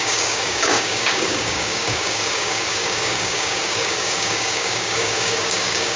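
Diced potatoes, carrots and onion frying in oil in a pan: a soft, steady sizzle, with one sharp crackle about a second in and a few faint ticks near the end.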